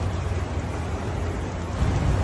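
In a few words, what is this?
rain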